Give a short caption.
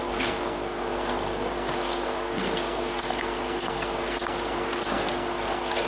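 Scattered faint footsteps and light knocks of actors moving across a stage.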